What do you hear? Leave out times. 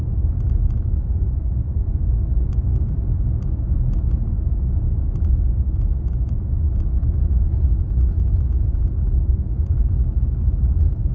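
Car driving on a paved road, heard from inside the cabin: a steady low rumble of tyres and engine.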